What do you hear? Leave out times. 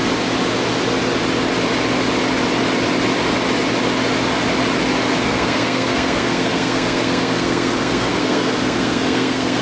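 Hardinge HLV-H toolroom lathe running: a loud, steady machine hum made of several even tones, unchanging throughout.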